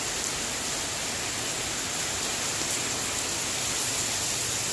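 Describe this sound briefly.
Heavy rain falling steadily: an even, constant hiss of a downpour.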